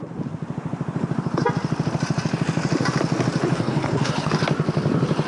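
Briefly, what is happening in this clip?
Motorcycle engine and wind noise from cameras mounted on the bikes.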